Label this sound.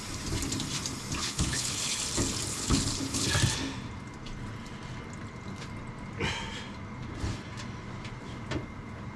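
water tap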